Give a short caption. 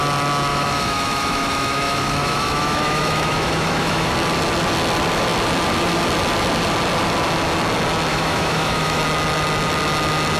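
An RC plane's motor and propeller heard from on board in flight: a steady whine over a constant hiss.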